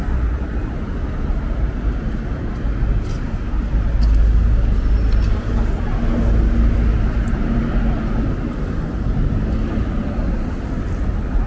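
Road traffic: a car driving past with a low, steady rumble that swells about three and a half seconds in.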